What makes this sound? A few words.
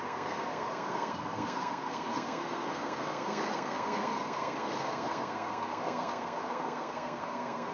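vehicle noise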